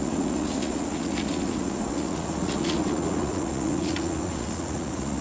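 Dog rooting for a mole in dry leaf litter: faint rustles and scratches of leaves and twigs as it noses and steps about, over a steady low hum.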